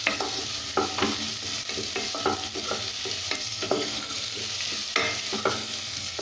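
Sliced onions, garlic and ginger sizzling in hot oil in a non-stick pan while a wooden spatula stirs them, scraping and tapping the pan about twice a second. The onions are being sautéed only until they lightly change colour.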